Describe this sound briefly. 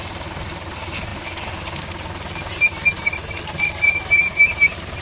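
Tractor engine running steadily, belt-driving a cast-iron sugarcane crusher. Groups of short, high, rapidly repeated squeaks come from the crusher as cane stalks are fed through its rollers.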